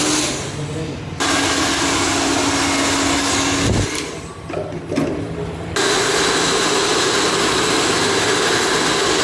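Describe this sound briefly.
Handheld hair dryer blowing with a steady rush and hum.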